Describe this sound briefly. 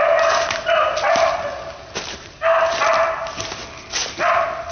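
A pack of rabbit hounds baying together in full cry on a rabbit's trail, many voices overlapping.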